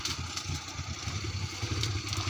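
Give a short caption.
Small mini truck's engine running at low revs as it crawls over deep ruts on a dirt road: a steady low rumble that swells and eases unevenly.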